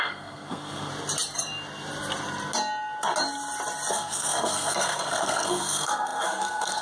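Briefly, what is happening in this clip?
A steel spoon stirring and scraping against the inside of a steel pot of sugar and water with orange food colour, mixing sugar syrup.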